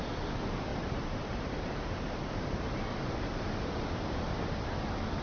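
Steady rushing noise of fast-flowing river water, an even roar with no breaks.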